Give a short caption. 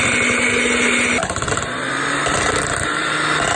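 Electric hand mixer whipping cream in a bowl, the beaters running steadily.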